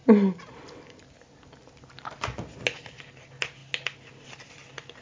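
Soft, scattered clicks and taps of small plastic lip-gloss tubes being handled, starting about two seconds in, after a brief vocal sound at the very start.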